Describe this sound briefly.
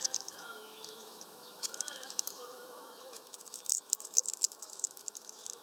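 Hawfinch at a seed feeder: scattered light clicks and crackles of seeds and husks being handled and cracked.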